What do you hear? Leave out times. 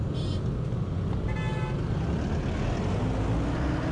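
Road traffic running close alongside.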